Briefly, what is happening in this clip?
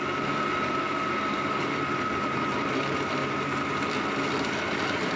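Countertop blender motor running at speed, puréeing garlic, onion, parsley and dill with water.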